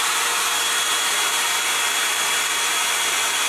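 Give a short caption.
Hot Tools Pro One Step Blowout hot-air brush running steadily on heat: an even rush of fan and air with a thin, steady high whine on top.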